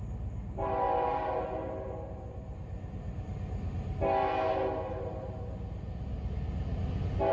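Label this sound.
train horn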